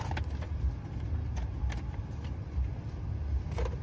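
Car engine idling, a steady low rumble heard from inside the cabin, with a few light clicks.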